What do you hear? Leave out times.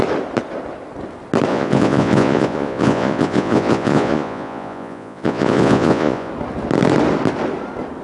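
Aerial firework shells bursting in a finale barrage: volleys of rapid sharp bangs and pops, with brief lulls between salvos.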